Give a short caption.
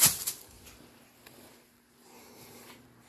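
Thin plastic bags rustling and crinkling as they are handled, with a few light knocks from items being moved. A faint steady hum comes and goes underneath.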